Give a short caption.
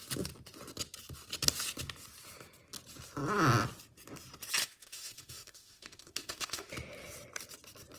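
Origami paper being folded and creased by hand: irregular rustling, crinkling and scratching as fingers press and slide along the folds.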